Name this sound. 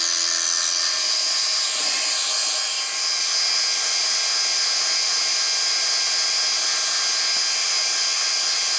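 milling machine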